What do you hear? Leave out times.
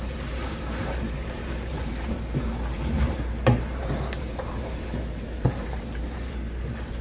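Wooden spatula stirring wilting spinach and tomato stew in a metal pot: soft squishing of the leaves, with a few light knocks of the spatula against the pot, over a low steady hum.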